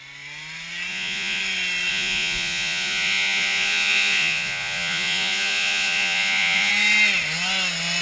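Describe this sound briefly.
Two-stroke chainsaw revving up and cutting into an oak trunk, its engine note dipping and recovering as it labours in the cut.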